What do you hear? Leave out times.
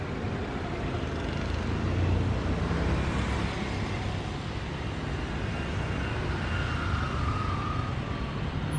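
Jet airliner engines running throughout.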